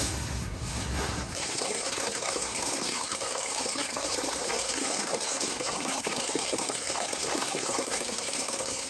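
Water from a bamboo spout running in a thin steady stream into a water basin, splashing and trickling, from about a second in. Near the end it gives way to a low steady rumble.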